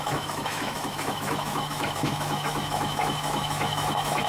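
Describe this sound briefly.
Scratch-built model overtype steam engine running steadily under steam from its gas-fired boiler, with a steady low hum underneath.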